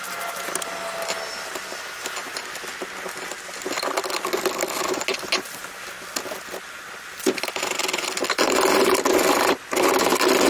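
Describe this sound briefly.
Socket ratchet clicking in quick runs as nuts are tightened on the bolts of a metal roof-rack bracket.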